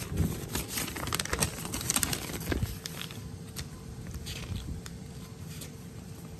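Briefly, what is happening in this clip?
A folded paper instruction booklet being handled and its pages flipped.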